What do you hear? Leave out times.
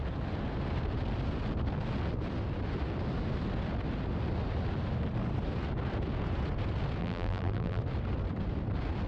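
Loud, steady wind buffeting the microphone of a moving vehicle, with road and vehicle noise underneath.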